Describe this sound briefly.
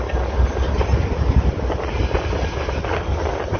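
Freight train rolling past with a diesel locomotive in the consist: a steady low rumble from the engine and the wheels on the rails, with scattered clicks of wheels over the track.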